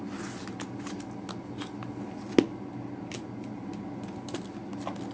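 Thin plastic sleeve pages rustling as they are turned and steel stamping plates are handled, with small clicks throughout and one sharp tap nearly two and a half seconds in, over a steady low hum.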